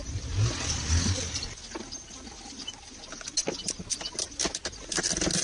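Scattered clicks and light knocks of plastic and metal parts and tools being handled while a Stihl FS 260 brushcutter's air filter housing is taken apart, the engine not running. A low hum fades out about one and a half seconds in.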